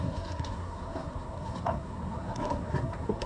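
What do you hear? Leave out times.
Scattered light knocks and clicks against an aluminium jon boat hull.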